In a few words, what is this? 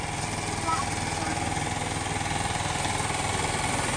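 vehicle engine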